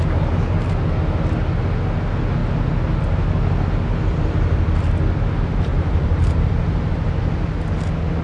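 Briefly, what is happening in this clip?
Deep, steady drone of a cruise ship's diesel engines as it passes close below, with a rushing hiss over it.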